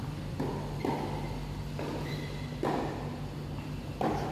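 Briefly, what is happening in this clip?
Tennis rally in doubles play.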